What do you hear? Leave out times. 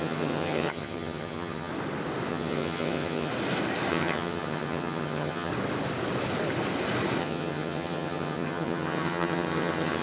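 Strong wind buffeting the microphone over choppy river water washing and splashing, a loud, steady rush that surges and eases.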